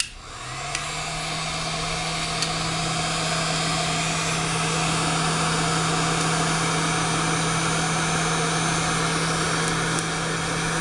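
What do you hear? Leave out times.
Heat gun blowing hot air with a steady rush and a low motor hum.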